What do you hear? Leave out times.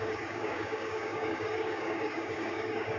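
Steady background hum with an even hiss, holding two low steady tones, of a small motor such as an electric fan running in the room; no separate knocks or handling noises stand out.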